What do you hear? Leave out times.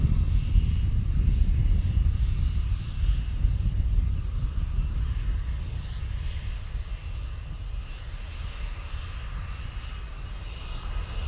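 Four Avco Lycoming ALF 502 turbofans of a BAe 146-100 running as the jet taxis, a steady whine over a deep rumble.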